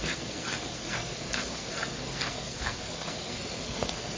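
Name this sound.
pepper grinder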